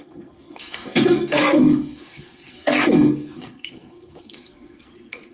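A person's voice making short non-word sounds that fall steeply in pitch, two together about a second in and one more near three seconds in.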